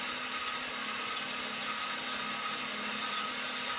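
Cormak horizontal metal-cutting band saw running, its blade cutting through steel bar stock: a steady, even sawing noise with a faint hum under it.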